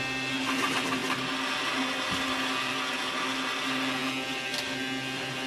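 Toy Henry vacuum cleaner's small battery motor running with a steady whir, with a few light clicks about half a second in and again near the end.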